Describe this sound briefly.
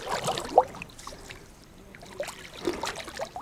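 A small hooked fish splashing and thrashing at the water's surface in irregular bursts as it is drawn in to the bank.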